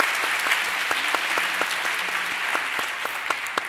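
Audience applause, dense clapping that thins out and fades near the end.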